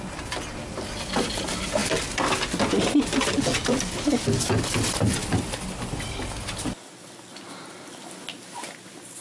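Irregular rustling and light pattering from a displaying peacock's fanned train feathers and a kitten scampering on wooden decking. The sound cuts off about six and a half seconds in.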